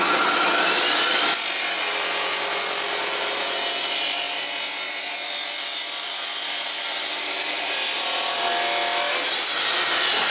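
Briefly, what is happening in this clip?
Abrasive chop saw cutting through steel tube.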